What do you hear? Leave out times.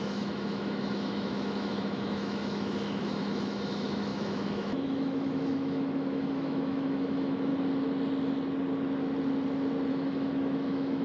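A large engine running steadily at a fixed speed, a constant drone over a broad hiss.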